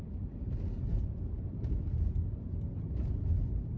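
A car driving through city streets, heard from inside the cabin: a steady low rumble of road and engine noise, with a few short hisses.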